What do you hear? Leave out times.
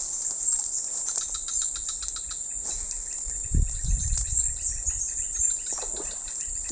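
Steady high-pitched buzzing of an insect chorus.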